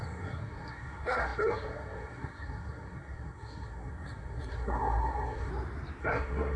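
A dog barking: two quick barks about one and a half seconds in, and another near the end, over a low steady rumble.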